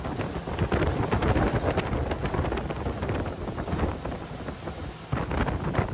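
Wind buffeting the microphone and water spray splashing beside a fast-moving open motorboat, a loud continuous rush with a heavy low rumble.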